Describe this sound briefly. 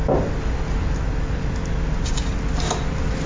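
Chef's knife cutting a piece of cooked lobster meat on a wooden cutting board.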